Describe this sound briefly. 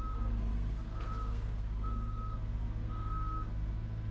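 Diesel engine of a compact construction machine running steadily.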